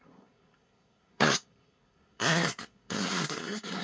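Human farts in a quick series: a short, sharp one about one and a half seconds in, a longer pitched one about a second later, then a long pitched fart that starts near the end and carries on.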